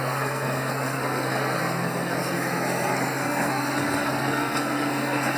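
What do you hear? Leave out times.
Diesel engines of a road-surfacing machine and its dump truck running steadily, a constant low hum under a broad mechanical rumble.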